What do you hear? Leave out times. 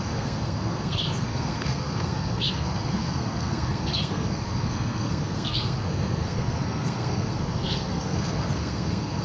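A bird calling.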